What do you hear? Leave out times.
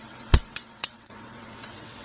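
Sesame-coated sweet potato pancakes frying in shallow oil in a nonstick pan.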